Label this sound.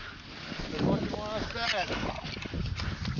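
man's voice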